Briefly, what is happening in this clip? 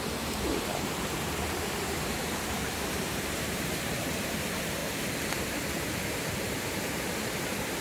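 Steady hiss of water running over rock from small waterfall cascades.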